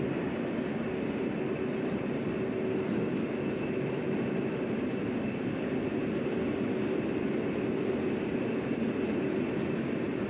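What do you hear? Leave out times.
R143 subway train running through a tunnel, heard from inside the car.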